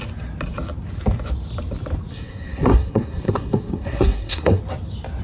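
Scattered clicks and knocks of hard plastic and metal parts being handled and shifted: a corded impact wrench's motor and trigger assembly being worked out of its plastic housing. The sharpest knocks fall about three seconds in and twice more near the four-and-a-half-second mark.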